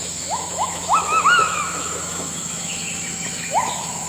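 Gibbons calling: five quick rising whoops in the first second and a half, then one more near the end, over a steady high-pitched drone.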